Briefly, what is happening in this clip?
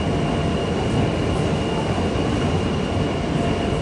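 New York City Subway R160 car running through a tunnel, heard from inside the car: a steady low rumble of wheels on rail.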